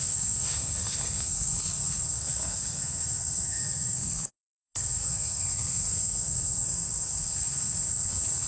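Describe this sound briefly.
Steady high-pitched drone of an insect chorus over a low rumble, with some patchy extra insect buzz in the later part.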